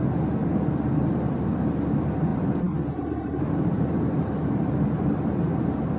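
Steady low rumbling noise of a jet airliner cabin in cruise flight: engine and airflow noise, without a break.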